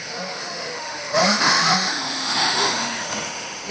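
Motocross bike engine revving and rising in pitch as it accelerates along the track. It is loudest about one and a half seconds in, then fades, with a sharp knock near the end.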